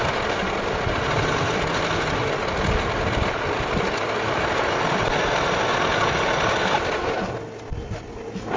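Metal lathe running with a brazed-tip tool cutting the end of a spinning steel bar: steady machining noise that drops for about a second near the end.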